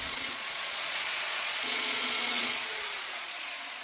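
Cordless angle grinder with a cut-off wheel, cutting through a rusted steel nut on an exhaust downpipe stud. It makes a steady, loud grinding noise, and its pitch falls over the last second or so as the wheel slows.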